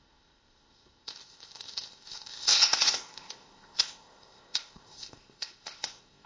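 A clear plastic zip-lock bag crinkling as it is opened and handled, loudest about two and a half seconds in, followed by a string of light clicks and taps as plastic antigen test cassettes are set down on a table, with one sharper knock near the end.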